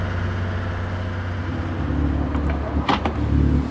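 A lobster boat's engine running steadily underway, a low hum that grows louder about two seconds in and again near the end. A short knock or clatter sounds about three seconds in.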